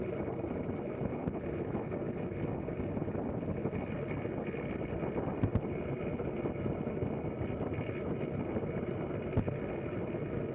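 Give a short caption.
Steady rush of wind and tyre noise picked up by a camera mounted on a fixed-gear track bike riding laps on a wooden velodrome track, with a few small knocks along the way.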